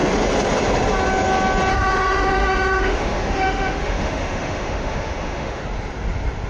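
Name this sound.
subway train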